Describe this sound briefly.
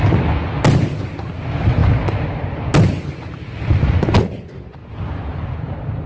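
Aerial fireworks shells bursting.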